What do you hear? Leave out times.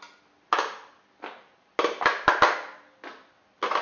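AA batteries being pushed one by one into the plastic battery tray of an RC transmitter: a run of irregular sharp plastic clicks and clacks as the cells knock and snap into place and the transmitter is handled.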